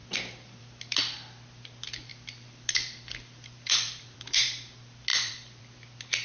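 Sharp metallic clicks of a reassembled AR-15 bolt carrier group being handled, its bolt and pins shifting in the carrier: about eight separate clicks at uneven intervals.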